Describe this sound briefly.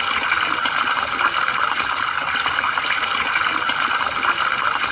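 Aquarium water bubbling and trickling steadily, with a constant patter of small splashes from the tank's filter and aeration running.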